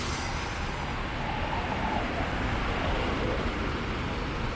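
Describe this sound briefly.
Road traffic.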